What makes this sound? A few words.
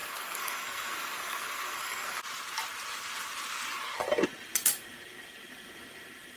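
frying food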